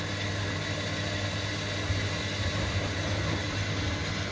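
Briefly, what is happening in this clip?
Front-loading washing machine on its final rinse: the drum turning the wet shirts through the rinse water.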